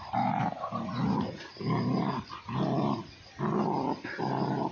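Dogs play-growling while a beagle puppy and a Labrador wrestle: a run of about six short growls, one after another.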